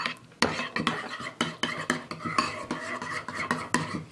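A metal spoon stirring a thick mayonnaise, oil and vinegar dressing in a ceramic bowl. The wet scraping is broken by repeated clinks of the spoon against the bowl.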